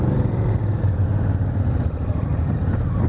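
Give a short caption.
Honda Africa Twin parallel-twin engine running steadily at low speed, heard from on the bike.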